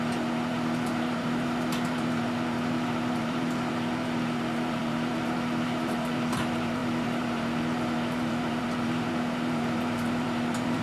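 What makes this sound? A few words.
microwave oven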